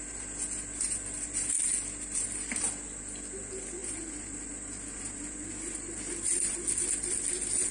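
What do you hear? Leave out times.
Aluminium foil crinkling and a wheel cutter clicking as a sheet of dried mango leather is peeled off the foil and cut on it: scattered short crackles.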